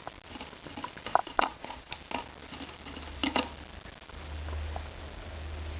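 Light knocks, clicks and scrapes of an empty plastic cream tub as a Pembroke Welsh Corgi puppy mouths it and shakes it about on carpet. The sharpest clicks come about one and a half seconds in and again about three and a half seconds in.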